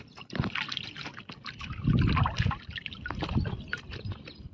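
Shallow water sloshing and splashing irregularly as a fish is picked out of a net lying in it, with small drips, a sharp tap about half a second in and a louder slosh about two seconds in.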